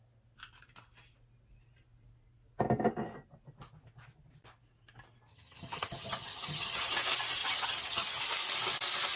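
Chopped vegetables hitting hot oil in a frying pan and sizzling, a steady hiss that starts suddenly about five and a half seconds in. A short knock sounds about two and a half seconds in.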